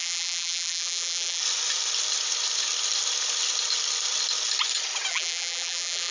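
Chicken breast fillets frying in hot oil in a pan, a steady sizzle. A few light knife taps on a wooden chopping board come about four to five seconds in.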